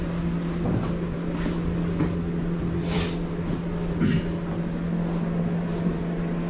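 Steady low machine hum, with a few light knocks and a brief hiss about two and a half seconds in.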